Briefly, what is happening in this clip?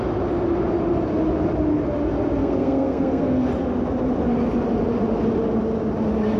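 Moscow metro train of the 81-717 'numbered' type pulling into the platform: a steady rumble of wheels on rails, with the traction motors' whine falling steadily in pitch as the train slows to a stop.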